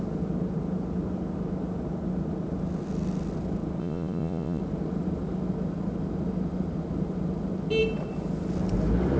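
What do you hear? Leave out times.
Car engine idling steadily, heard from inside the stopped car.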